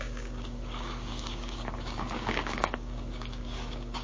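Paper sandwich wrapper crinkling in short, scattered rustles as the sandwich is handled, over a steady low hum.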